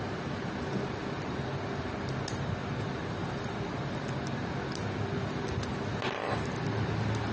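Light metallic clicks from fine steel tweezers and a stainless steel watch bracelet's end link being handled while the bracelet is refitted to the watch. There are a few faint ticks, then one louder, sharper click about five and a half seconds in.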